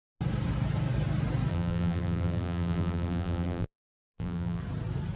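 A steady, engine-like rumble with hiss, cut off by two short drops to silence: one at the very start and one about four seconds in.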